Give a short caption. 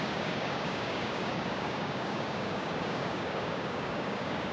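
Ocean surf washing onto a beach.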